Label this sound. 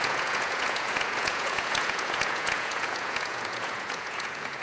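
applause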